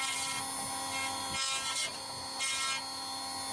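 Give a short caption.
CNC router spindle running at a steady whine while its small tapered bit carves a relief into a wooden board.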